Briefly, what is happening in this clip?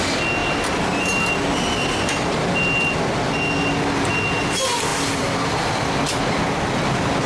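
Diesel fuel rushing from a truck-stop pump nozzle into a semi truck's fuel tank.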